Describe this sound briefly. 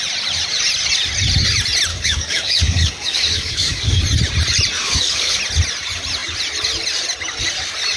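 Large flock of rose-ringed parakeets screeching in a dense, continuous chorus of overlapping shrill calls, broken by a few low thumps.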